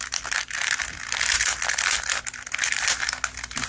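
Plastic 3x3 Rubik's cube being scrambled by hand, its layers turned quickly in a run of irregular clicks and clacks.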